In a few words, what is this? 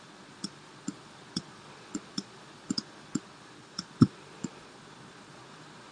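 stylus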